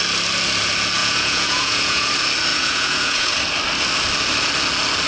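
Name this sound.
moped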